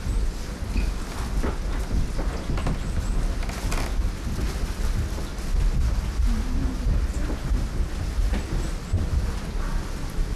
dry rock garden, Nanzenji, Kyoto - it rains, shues in plastic bags